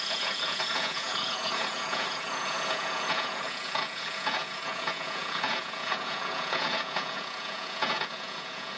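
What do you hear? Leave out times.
Medium-wave AM radio static hissing and crackling from a Sony tuner being swept between stations, with a chuh-chuh interference from the stepper motor turning its tuning knob.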